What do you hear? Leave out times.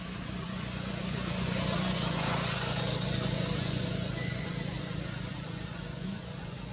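A road vehicle passing by.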